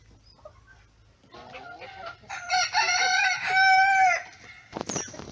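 A rooster crowing once, a long call of about two seconds that starts nearly two and a half seconds in, with a short dip partway through. Short clucks and chirps from other chickens come before and after it.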